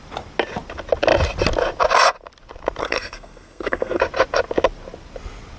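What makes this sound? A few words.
footsteps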